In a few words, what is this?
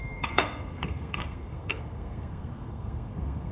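pry bar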